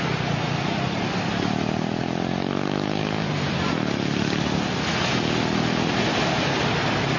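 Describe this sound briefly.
Surf washing onto a sandy beach, with wind on the microphone.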